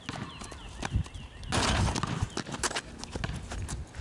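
Basketball bouncing on asphalt as it is dribbled, mixed with sneaker footsteps: a string of irregular sharp knocks. A louder burst of rushing noise comes just before the halfway point.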